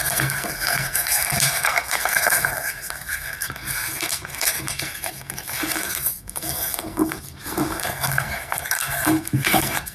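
Folded origami paper being opened up, flattened and creased by hand: irregular crinkling and rustling of the paper.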